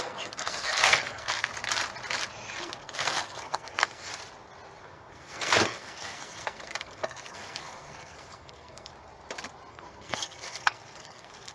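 Plastic food packaging crinkling and rustling as it is handled and set into a cardboard box, with louder bursts about a second in and just before six seconds, then scattered light clicks and taps.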